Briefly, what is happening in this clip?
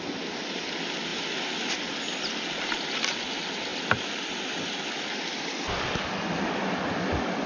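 Steady rushing of creek water spilling through a beaver dam.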